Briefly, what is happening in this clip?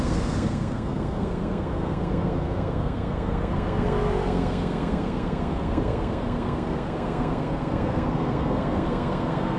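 Steady road and engine noise from a vehicle driving through city traffic.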